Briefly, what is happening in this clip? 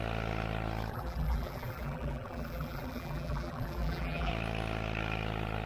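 John Deere 1020 tractor's three-cylinder gasoline engine running steadily as the tractor is driven, its exhaust note going out through the vertical stack.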